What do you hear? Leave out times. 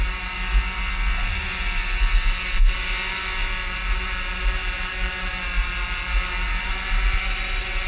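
Yuneec Typhoon H hexacopter's six electric motors and propellers humming steadily as it hovers low, with an uneven low rumble underneath.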